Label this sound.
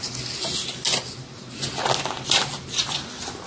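paper handling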